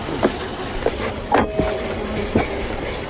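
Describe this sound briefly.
A wooden rolling pin and hands working dough on a wooden board.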